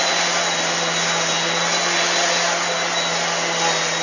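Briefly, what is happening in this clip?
Random orbital sander running steadily while sanding the metal axle housing: a constant motor hum under a hiss.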